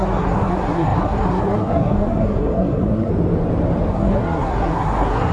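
Steady low background rumble with a faint steady low hum under it, without changes or distinct events.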